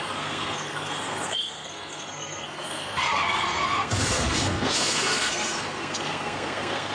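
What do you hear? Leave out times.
Steady road-traffic noise.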